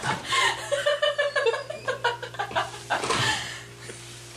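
A young woman laughing, with a low steady hum underneath.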